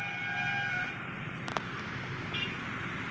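Steady low mechanical rumble under outdoor background noise. A faint held tone fades out about a second in, and there is a single sharp click a little before two seconds.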